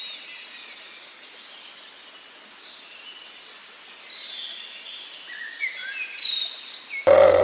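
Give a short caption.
Bare-throated tiger-heron's deep roaring call.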